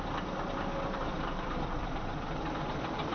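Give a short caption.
Caterpillar 1693 inline-six diesel in a 1977 Peterbilt 359 semi idling steadily, running just after a jump start from a welding machine.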